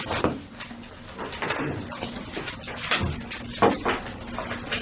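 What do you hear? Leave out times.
Scattered knocks, clicks and paper rustling in a small room as people open and handle their books and materials.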